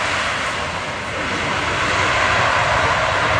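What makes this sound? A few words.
jet engine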